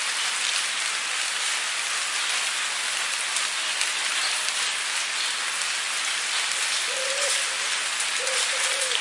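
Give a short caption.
Steady rain falling on a hard surface, an even hiss with scattered sharper drop ticks.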